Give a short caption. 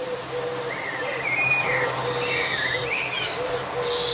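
Steady, wavering buzz of flying insects.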